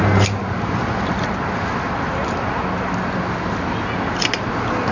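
Steady outdoor background noise with two sharp clicks, one about half a second in and another about four and a half seconds in.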